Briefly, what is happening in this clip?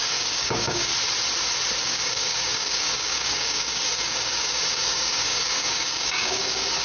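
Diced bell peppers and onion sizzling steadily in hot olive oil in a stainless steel skillet.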